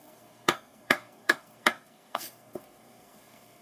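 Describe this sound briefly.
Kitchen knife chopping on a wooden cutting board, mincing raw tuna and slicing green onions: sharp knocks of the blade on the board.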